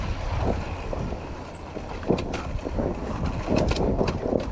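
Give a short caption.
Enduro dirt bike engine running as the bike is ridden over rough ground, with irregular knocks and rattles throughout.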